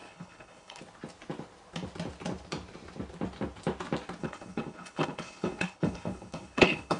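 Hands pressing and patting two stacked, oiled rounds of yeast dough flat on a wooden tabletop: a run of soft, irregular pats, several a second, with a louder slap a little after six and a half seconds in.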